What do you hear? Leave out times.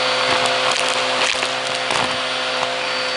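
Vacuum cleaner running with a steady hum as its nozzle sucks up a pile of dust, fluff and crunchy debris, with clusters of sharp crackles and rattles as bits are pulled into the tube.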